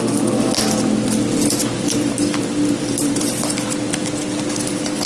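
Blue-fronted amazon parrot chewing and nibbling at a ring-shaped toy with its beak: quiet, scattered sharp clicks at irregular intervals, about one a second.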